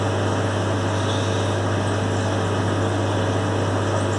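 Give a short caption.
Reef aquarium equipment running.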